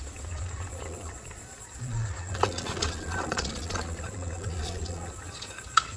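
Water boiling under the metal lid of a covered wok holding live mud crabs: a steady low bubbling rumble with scattered sharp clicks and knocks against the lid and pot as the crabs move inside, the sharpest a little past halfway.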